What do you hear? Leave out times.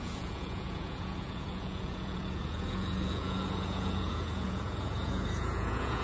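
Pierce aerial ladder fire truck's diesel engine running as the truck pulls away at low speed.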